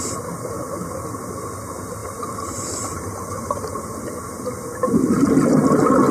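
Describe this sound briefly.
Scuba diver breathing through a regulator underwater.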